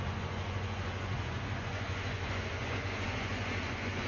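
Powercity marine generator running steadily at 1,500 rpm under electrical load: a loud, even engine drone with a strong low hum.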